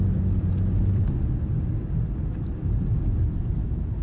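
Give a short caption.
The supercharged 4.4-litre Northstar V8 of a 2009 Cadillac XLR-V, heard from inside the cabin while driving.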